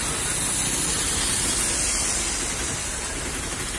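Heavy rain pouring down on a wet road, a dense steady hiss, with the low rumble of vehicles driving through the rain underneath.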